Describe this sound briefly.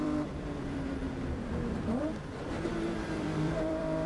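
BMW 320 Group 5 race car's engine under hard throttle, heard from inside the cockpit.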